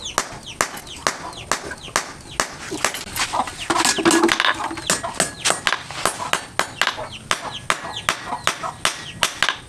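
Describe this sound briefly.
Hand hammer striking a red-hot steel hook tine on a small post anvil, forging one prong of a six-pronged fishing hook.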